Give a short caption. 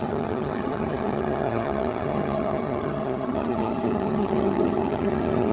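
A pack of NASCAR Cup Series stock cars with V8 engines running together around the oval, giving a loud, steady drone.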